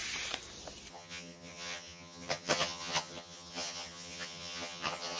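Poodle eating soft roasted sweet potato: faint wet mouth clicks and smacks, with a few sharper clicks about two to three seconds in.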